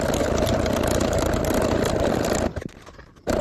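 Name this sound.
sewing machine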